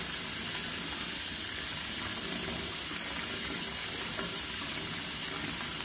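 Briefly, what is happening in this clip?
A steady, even hiss, strongest in the high frequencies, that does not change.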